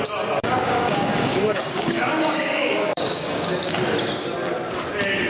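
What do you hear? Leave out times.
Game sound of indoor basketball: a ball bouncing on the court floor amid indistinct, echoing players' voices in a large gym.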